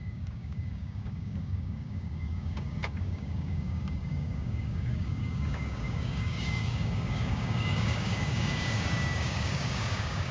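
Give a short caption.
Jet airliner's engines running as it rolls along the runway, a deep rumble with a thin steady whine.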